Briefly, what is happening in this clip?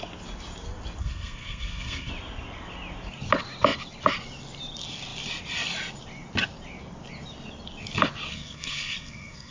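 Large chef's knife cutting raw meat on a wooden cutting board.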